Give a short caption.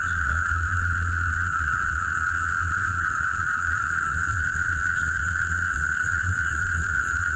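Dense, unbroken chorus of calling frogs held at one steady high pitch, with a low steady rumble underneath.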